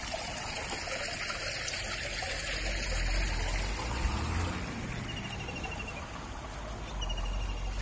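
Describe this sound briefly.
Water trickling steadily at the pond's edge.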